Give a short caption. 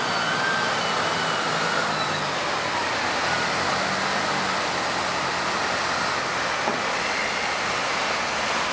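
Steady sawmill machinery noise, a loud, even hiss.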